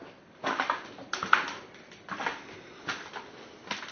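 Footsteps crunching over debris on a floor: four uneven steps, each a short gritty crunch, under a second apart.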